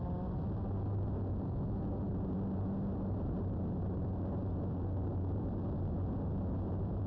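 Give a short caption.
Blade QX2 AP quadcopter's electric motors and propellers buzzing loudly in flight, heard from the aircraft itself, with a steady rush of air.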